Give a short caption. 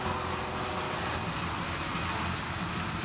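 Two classic cars launching from a drag-strip start line and accelerating hard side by side.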